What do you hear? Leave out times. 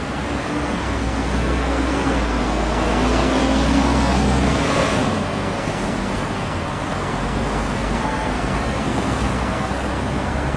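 Steady road traffic of cars, taxis and buses passing on a wide city avenue.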